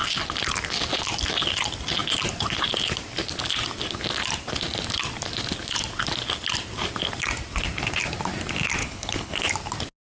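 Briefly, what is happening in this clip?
Close-miked eating sounds: dense, rapid crunching and chewing of fast food.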